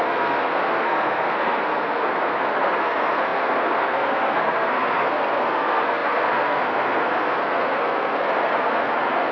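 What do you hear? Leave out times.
Mountain stream flowing over rocks: a steady, even wash of water noise that does not change.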